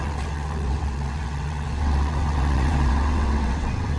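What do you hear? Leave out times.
Heavy-equipment diesel engine running loud and steady under working load.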